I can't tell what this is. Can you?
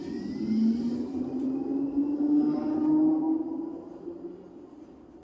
Soundscapes > Urban
final tram 27
tram, finland